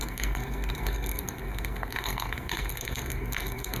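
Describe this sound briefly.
Thin 3D-printed plastic ooze shield being peeled and torn off a print by hand: irregular crinkling and crackling with small snaps.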